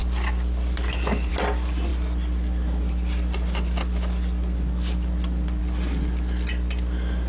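Scattered light clicks and taps as hands work a rubber drive belt onto the engine's accessory pulleys, seating it in the grooves, with a few of them close together about a second in, over a steady low hum.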